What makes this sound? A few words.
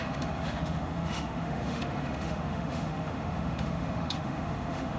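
car interior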